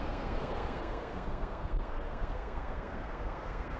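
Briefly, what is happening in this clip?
Ocean surf washing onto a sandy beach, swelling a few times, with wind buffeting the microphone as a steady low rumble.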